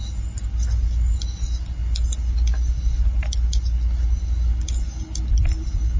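Knitting needles clicking and tapping together in quick, irregular ticks as stitches are worked, over a low steady rumble.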